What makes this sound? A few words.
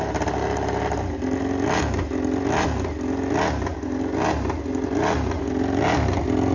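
motorcycle engine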